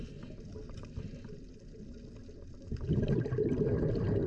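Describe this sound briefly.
Scuba regulator exhaust underwater.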